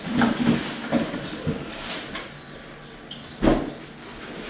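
Hands gripping and twisting a Harley-Davidson's stock oil filter, trying to loosen it by hand: a series of short, irregular knocks and scuffs, with one heavier thump near the end.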